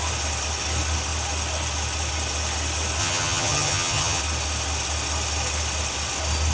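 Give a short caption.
Square body Chevy C10 hot rod's carbureted engine idling with a steady low rumble while the float level of its four-barrel carburetor is being adjusted; the float was set low, starving the engine of fuel.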